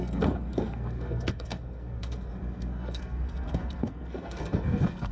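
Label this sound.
car door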